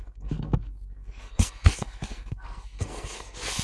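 Handling noise from a hand-held phone moving against clothing and blankets: rustling with a low rumble, two sharp knocks about halfway through and a longer rustle near the end.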